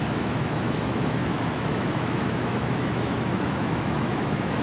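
Steady roar of city street noise, a dense even rush with no sirens or separate events standing out.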